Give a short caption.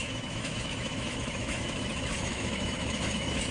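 DF7G-C diesel locomotive running as it slowly shunts a train of coaches and tank cars closer, its engine and the rolling wheels growing steadily louder as it nears.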